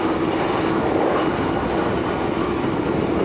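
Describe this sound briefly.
A Takamatsu-Kotohira Electric Railroad vintage electric train (class 5000 No. 500 with class 1000 No. 120) running at a steady speed, heard from the front of the car. The wheels clatter over the track with scattered clicks over a steady hum.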